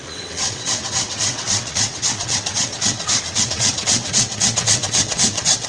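Carrots being grated by hand on a metal box grater: a fast, regular run of scraping strokes, about five a second.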